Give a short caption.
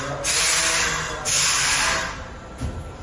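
Compressed air hissing from an old Keihan 2600 series electric train's pneumatic brakes as they release for departure.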